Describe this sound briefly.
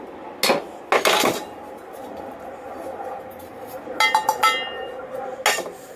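Old non-stick frying pans clanking and knocking against each other and the wooden table as they are picked up, moved and set down: scattered sharp metal knocks, some in quick clusters.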